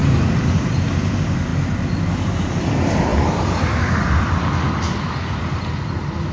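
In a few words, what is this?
truck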